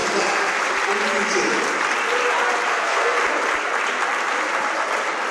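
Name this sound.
applause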